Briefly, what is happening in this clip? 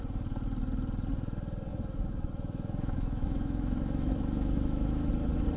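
Motorcycle engine running under way.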